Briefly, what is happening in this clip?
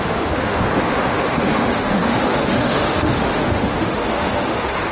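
Batu Tara's strombolian eruption: a loud, steady rushing roar with a low rumble and scattered sharp cracks as red-hot volcanic bombs fall and tumble down the slopes.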